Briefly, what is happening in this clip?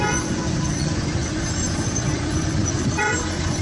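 Traffic heard from inside a moving car: a steady low rumble of engine and road noise.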